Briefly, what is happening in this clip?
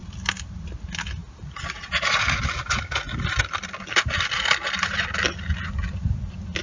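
Fingers rummaging and scraping inside a cardboard fast-food box.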